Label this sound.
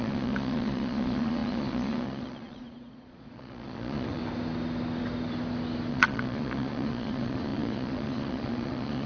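engine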